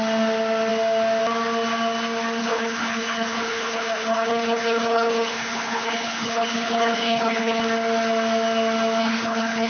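INGCO palm sheet sander running steadily on plywood: a constant motor hum that steps slightly in pitch a couple of times, over the hiss of sandpaper on the wood.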